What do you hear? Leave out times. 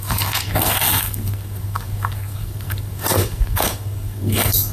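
Slime being squeezed and poked by hand, giving crunchy crackles and sticky popping clicks in irregular clusters. There is a short lull.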